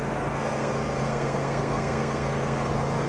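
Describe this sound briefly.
John Deere Z-Trak zero-turn riding mower's engine running steadily while it is driven along the pavement.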